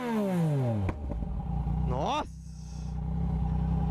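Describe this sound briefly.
Yamaha MT-09's inline three-cylinder engine, fitted with a full exhaust, idling steadily.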